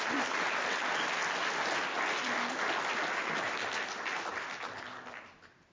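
Audience applauding, a dense crowd of claps that holds steady and then dies away over the last second or so.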